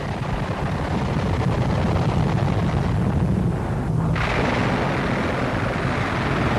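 Continuous low rumbling noise, growing brighter and hissier about four seconds in.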